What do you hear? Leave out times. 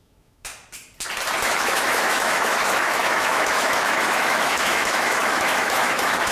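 Audience applauding.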